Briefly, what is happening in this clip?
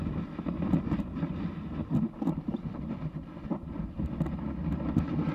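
Snowboard base sliding over snow, a continuous low rumble and scrape with small ticks and bumps, carried through the camera mounted on the board, with wind on the microphone.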